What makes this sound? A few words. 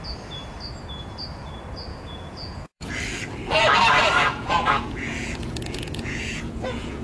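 duck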